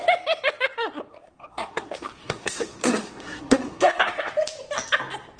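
A man laughing in bursts, with a few sharp clicks around the middle.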